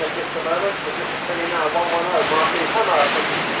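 Rushing white water on an artificial slalom course, a steady churning hiss, with a faint voice talking underneath.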